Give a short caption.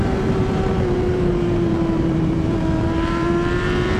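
A motorcycle engine running at road speed under heavy wind rush.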